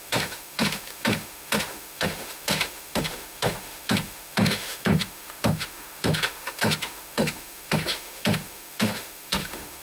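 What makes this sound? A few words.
mattock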